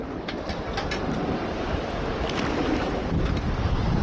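Wind buffeting the microphone over shallow surf washing in, with a few light clicks.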